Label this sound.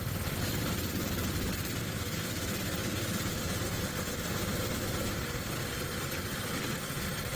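mini bike engine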